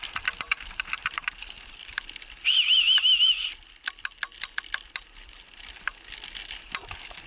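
Wheels and frame of a dog-drawn rig clicking and crackling over a rough, leafy forest dirt track. About two and a half seconds in comes a loud trilled whistle lasting about a second.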